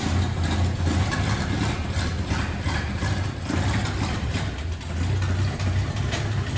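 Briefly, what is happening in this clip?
Buda inline-six flathead petrol engine of a 1924 Maxim fire engine running just after being started for the first time in over 50 years.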